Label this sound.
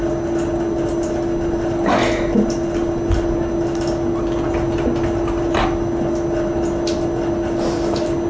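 hum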